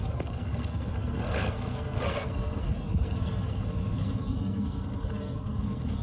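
Traxxas TRX-4 RC crawler's electric motor and gears whirring in short bursts as it crawls over rocks, with a thump about three seconds in.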